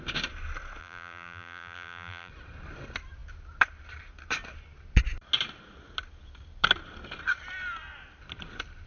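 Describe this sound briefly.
Skateboarding in a concrete skatepark: wheels rolling over a steady hiss, with a string of sharp clacks and slaps as the board pops, lands and hits the concrete, plus the thud of a fall.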